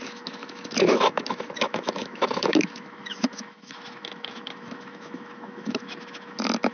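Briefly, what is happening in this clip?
Typing on a mechanical keyboard with tall white keycaps.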